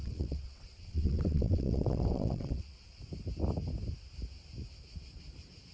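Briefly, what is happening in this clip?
Steady high-pitched chorus of insects chirring in rural fields at dusk.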